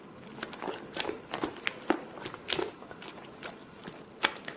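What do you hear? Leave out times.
Wet, sticky glue slime being kneaded and squeezed by hand in a plastic bowl, with water being worked in: irregular squelches and small wet pops and clicks.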